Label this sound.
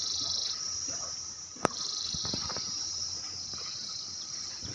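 insects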